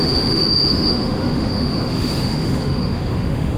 paris, subway station, nation
dense traffic in the afternoon, a train arrives
cityscapes international: socail ambiences and topographic field recordings